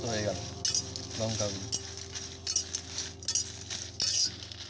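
Long metal spatula scraping and clinking against a metal kadai while dry red chillies are stirred and dry-roasted without oil, with a sharp scrape roughly every second over the dry rustle of the chillies.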